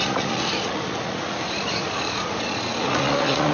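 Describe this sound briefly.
Motorboat engine running steadily.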